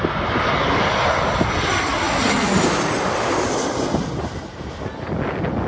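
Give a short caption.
Boeing 737-800 jet airliner's CFM56 turbofan engines on landing approach passing low overhead.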